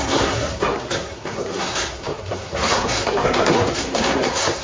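Tornado foosball table in play: a rapid, irregular run of hard clacks and knocks as the ball is struck by the figures and hits the walls, and the steel rods are shoved and spun against their stops.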